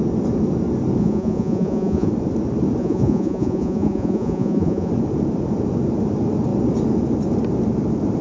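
Steady cabin noise inside a Boeing 737-300 in the climb after takeoff: the hum of its CFM56-3 engines and the rush of air past the fuselage, low and even throughout.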